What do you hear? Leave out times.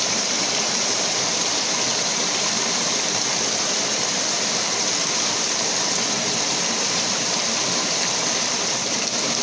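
Steady rush of flowing river water, an even unbroken hiss.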